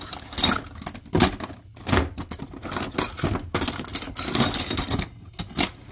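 Loose metal hand tools (vice grips, wrenches, sockets) clinking and clattering against each other as a hand rummages through them in a plastic toolbox, a run of irregular clinks several times a second.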